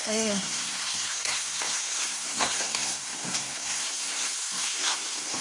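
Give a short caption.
Sliced green chillies sizzling in a pan as they are stirred, with a steady frying hiss and the spatula scraping and tapping against the pan now and then. The tamarind water has cooked off and ground mustard, fenugreek and asafoetida are being mixed into the chillies.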